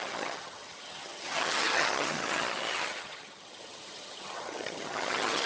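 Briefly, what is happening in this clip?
Hurricane-driven surf.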